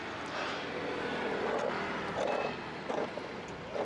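Road traffic on a street, a steady hum of passing cars and vans, with a few short louder sounds over it in the second half.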